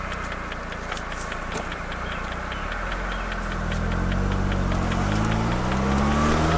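Saturn Sky's 2.4L Ecotec four-cylinder engine pulling hard as the car accelerates, its pitch and loudness climbing for about four seconds, then the revs drop near the end. Wind noise from the open top runs underneath.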